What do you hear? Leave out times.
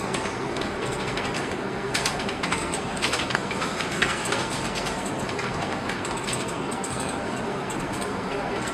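Scattered, irregular clicking from a computer mouse and keyboard being worked, over a steady low hiss.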